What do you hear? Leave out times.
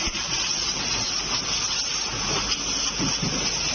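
Compressed air hissing steadily from an air blow gun, blowing the embossed mould surface clean.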